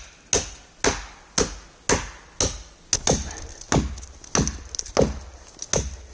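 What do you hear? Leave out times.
A hatchet chopping into the trunk of a small standing tree.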